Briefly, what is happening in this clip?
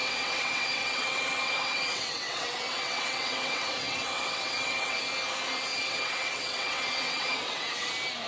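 Handheld electric air blower running at full speed with a steady high motor whine and rushing air, blowing dust off a desk fan's motor.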